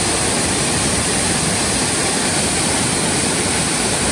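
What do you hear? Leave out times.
Waterfall cascading over rock ledges into a pool: a steady rush of falling water.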